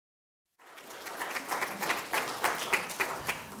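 Audience applauding: many hands clapping, starting about a second in and dying down near the end.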